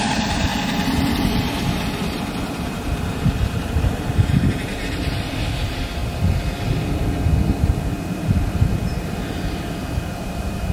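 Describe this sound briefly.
Yuneec Typhoon H hexacopter's rotors whirring in flight.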